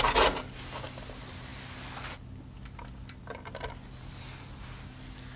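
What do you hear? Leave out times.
Carrot being grated on a stainless steel box grater.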